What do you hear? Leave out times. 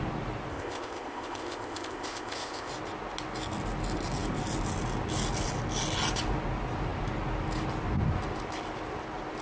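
Daiso 9mm 60-degree snap-off cutter blade, held bare in the fingers, slicing through a sheet of paper: repeated short scratchy cutting strokes with paper rustling.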